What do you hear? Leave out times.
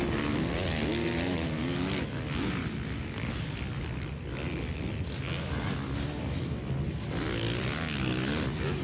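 Several motocross bikes running on a dirt track, their engines revving up and down as the riders accelerate and back off.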